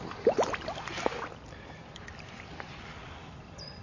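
Shallow water splashing and plopping around a carp held by hand at release: several sharp splashes with short bubbly pops in the first second and a half, then quieter lapping.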